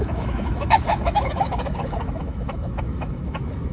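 Gamecock clucking: a quick run of short clucks about half a second in, then a few scattered ones.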